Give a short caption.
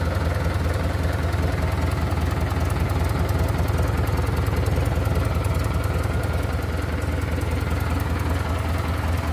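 Mitsubishi PS120 marine diesel engine running steadily at idle, with its gearbox not yet put in gear.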